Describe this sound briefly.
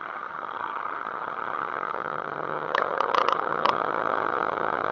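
Car cabin noise picked up by a dashcam: a steady road and engine hum.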